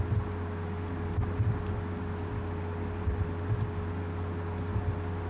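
Computer keyboard keystrokes, about nine separate clicks scattered at irregular intervals, over a steady low electrical hum.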